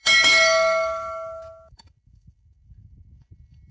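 A metal digging tool strikes stony ground: a short knock, then a loud hit whose metal rings out with several clear tones, fading over about a second and a half. Faint scraping follows.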